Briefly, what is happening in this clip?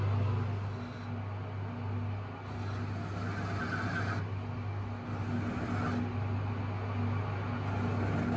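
Raza metal lathe running, its spindle and chuck spinning a small steel part with a steady deep hum.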